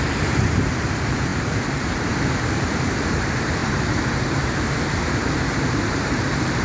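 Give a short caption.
Steady rushing roar of a large waterfall and foaming river rapids.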